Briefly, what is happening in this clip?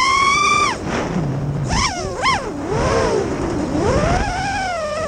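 A 5-inch FPV quadcopter's motors and propellers whining, the pitch rising and falling with the throttle.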